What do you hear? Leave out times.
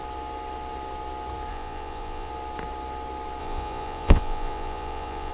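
Steady background hum made of several held tones, with a few sharp clicks scattered through it.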